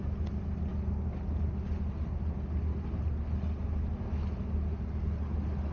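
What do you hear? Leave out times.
A boat engine running.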